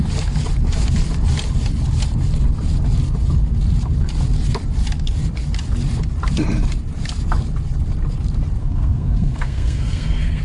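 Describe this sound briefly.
Steady low rumble of a car driving slowly along a rough track, heard from inside the cabin, with scattered clicks and a few short calls over it.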